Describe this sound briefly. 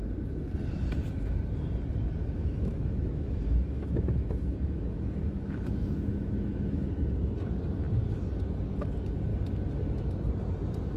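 Off-road vehicle driving over rough grassy ground, heard from inside the cab: a steady low rumble of engine and tyres with scattered knocks and rattles from the body jolting over bumps.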